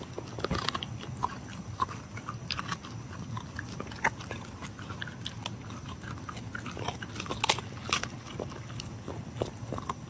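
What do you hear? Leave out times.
A dog chewing a hard strip of dried beef lung jerky.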